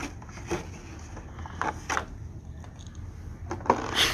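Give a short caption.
Light clicks, crinkles and rustles of plastic toy packaging being handled.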